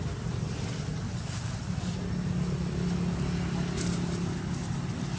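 A motor vehicle's engine running steadily, a low hum over a rumble, clearest from about one and a half seconds in until near the end.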